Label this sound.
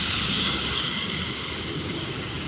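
vehicle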